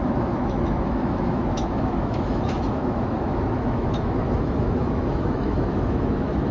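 Jet airliner cabin noise in cruise: a deep, steady rush of engine and airflow noise, with a few faint clicks.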